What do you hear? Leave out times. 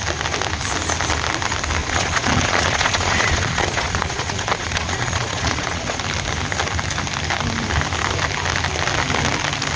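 Steady rain falling, a faint even hiss dotted with many small drop ticks.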